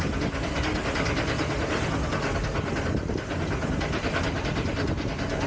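Spinning wild-mouse coaster car being hauled up the lift hill by its chain lift: a steady mechanical rattle of rapid clicks over a low rumble.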